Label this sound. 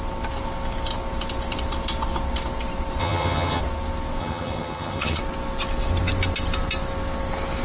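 screwdriver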